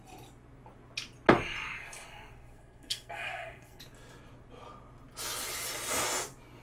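A mug is set down on a table with a sharp knock about one and a half seconds in, followed by small clicks of chopsticks. Near the end comes a long slurp of stir-fried noodles lasting about a second.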